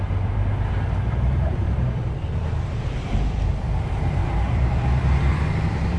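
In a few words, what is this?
truck engine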